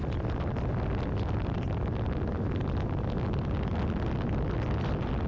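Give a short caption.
Wind rushing over an onboard camera's microphone on a Volantex Ranger 1600 RC plane in flight, with the steady drone of its electric motor and propeller. The sound is continuous and heavy in the low range.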